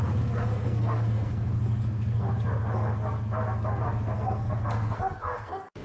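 Vehicle engine idling with a steady low hum, with a dog making many short, high calls over it. The sound cuts off abruptly about five and a half seconds in.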